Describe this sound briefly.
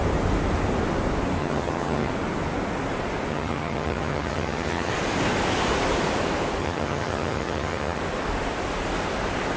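Sea waves breaking and washing up a pebble beach.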